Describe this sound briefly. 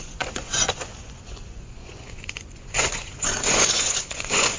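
Machete chopping at the frond stalks of a salak palm clump, pruning off old fronds.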